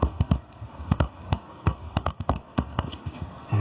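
Stylus tip clicking and tapping on a tablet screen while a word is handwritten: about a dozen short, irregular clicks.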